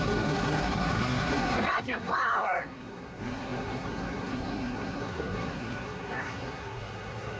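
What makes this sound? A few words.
tractor engine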